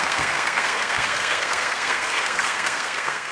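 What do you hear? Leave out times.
Theatre audience applauding, with a couple of high whistles over the clapping.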